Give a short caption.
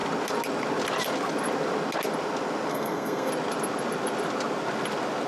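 Steady road and engine noise inside a moving car.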